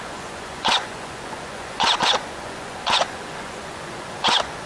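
Airsoft electric rifle (a DYTAC LVOA M4 SBR AEG) firing single shots: six sharp cracks about a second apart, two of them in quick succession about two seconds in.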